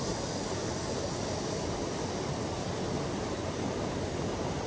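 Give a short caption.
Steady rush of water pouring over small rocky waterfalls into a shallow river.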